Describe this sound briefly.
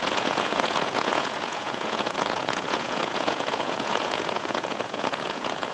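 Steady rain falling, a dense even patter of raindrops that keeps up without a break.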